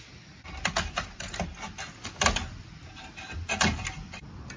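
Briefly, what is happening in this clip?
Hand staple gun firing staples through chicken wire into a wooden frame: a series of sharp snaps, irregularly spaced, mixed with the clicks of tin snips cutting the wire mesh.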